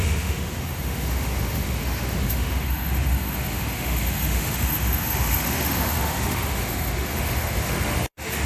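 Low, steady engine rumble of a Mercedes-Benz OC 500 RF 2542 coach pulling in slowly, with road traffic noise around it.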